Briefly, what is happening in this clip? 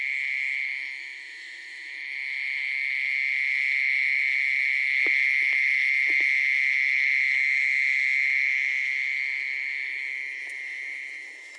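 Frogs calling in a loud, continuous high trill.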